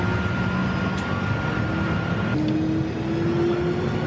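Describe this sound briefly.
Helicopter turbine engines spooling up, heard from inside the passenger cabin: a steady mechanical noise with whines that climb slowly in pitch.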